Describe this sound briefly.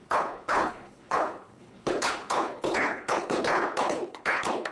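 A few people clapping their hands.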